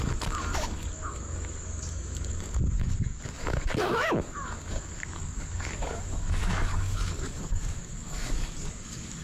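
Camera handling and rustling as a man climbs into a rope hammock, with wind-like rumble on the microphone and small knocks. A short, loud, strained sound comes about three and a half seconds in.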